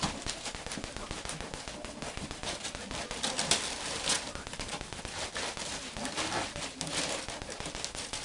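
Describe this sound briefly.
Gift wrapping paper being torn off and crumpled while presents are unwrapped.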